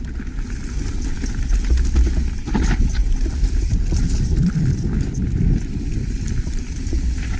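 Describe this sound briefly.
Mountain bike descending a rough downhill trail: wind rushing over the microphone, with the rattle and knocks of the bike's tyres and frame over rocks and roots.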